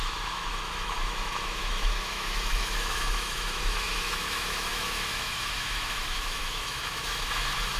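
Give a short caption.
Motorcycle riding through traffic: steady engine and road noise with wind on the microphone.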